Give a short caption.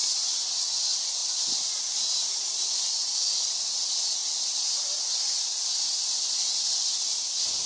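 Steady, high-pitched hiss of cicadas singing in chorus.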